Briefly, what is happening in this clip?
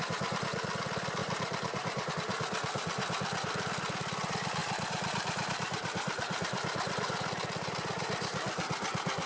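Gravely walk-behind tractor engine running steadily at an even pulse as the tractor drives across the grass.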